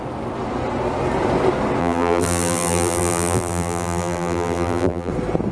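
Bus running past close by, a steady hum that grows louder, with a short hiss about halfway through; the sound drops off sharply about a second before the end.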